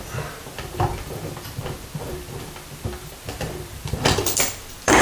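Adjustable pipe slice being worked around a 10mm copper pipe to cut it: light irregular scraping and clicking, then a short sharp metal clatter about four and a half seconds in, the loudest sound.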